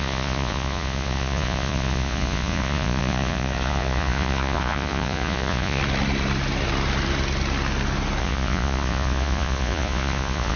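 Helicopter close by as it comes in to land, its rotor blades beating in a fast low pulse over a steady engine hum and a loud rush of air.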